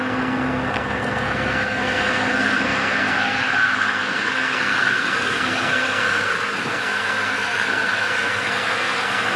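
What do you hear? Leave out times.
Dodge 5500 bucket truck running at a steady idle with the PTO engaged, a steady hydraulic-pump whine over the engine.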